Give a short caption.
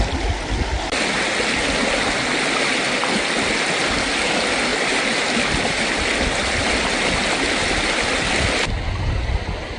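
Shallow river water running past stone bridge piers, a steady rushing hiss, with wind gusting on the microphone. The background changes abruptly several times.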